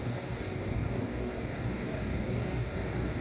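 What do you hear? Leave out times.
Steady outdoor rushing noise with wind buffeting the microphone in uneven low gusts.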